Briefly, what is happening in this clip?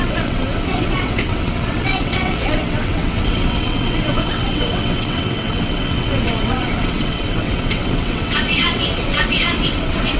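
Inside an electric commuter train rolling slowly along a station platform: steady running noise of wheels on track.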